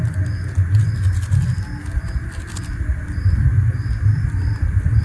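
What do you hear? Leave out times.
Wind buffeting the microphone in uneven gusts, over insects calling.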